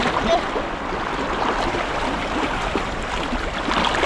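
Steady rush of water sloshing and lapping, with no clear individual splashes.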